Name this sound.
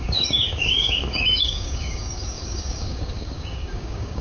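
bird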